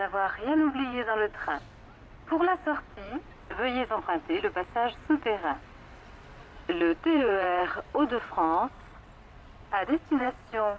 Gare Etaples Le Touquet, Pl. de la Gare, Étaples, France - Gare ferroviaire d'étapes-Le Touquet
Gare ferroviaire d'Étaples - Le-Touquet
ambiance sur le quai - départ et arrivée des trains et annonces